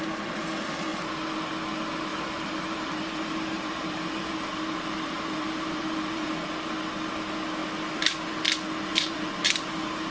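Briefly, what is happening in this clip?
Steady mechanical hum of a kitchen exhaust fan with one constant tone throughout. A few sharp clinks cut through it.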